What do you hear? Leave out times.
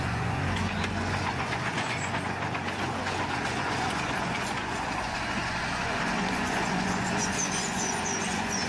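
Diesel engine of a small dump truck or bulldozer working on a fill site, running steadily with its speed shifting a few times, with scattered metal clanks and rattles.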